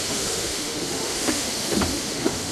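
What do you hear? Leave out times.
Narrow-gauge steam locomotive No 8 'John of Gaunt' pulling away with its coaches: a steady hiss of steam that swells with each regular exhaust beat. Many short sharp clicks of wheels over the rail joints run under it as the carriages pass.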